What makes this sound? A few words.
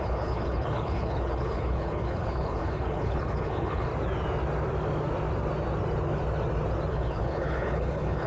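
jet engine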